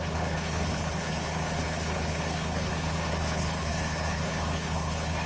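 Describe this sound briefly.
Kubota BX25 compact tractor's three-cylinder diesel engine running steadily, with no change in pitch.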